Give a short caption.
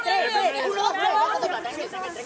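A group of young people talking and calling out over one another, several voices overlapping at once.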